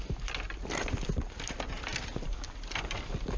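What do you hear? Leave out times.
Footsteps on stony, twiggy ground: irregular crunches and clicks as someone walks over gravel, stones and undergrowth.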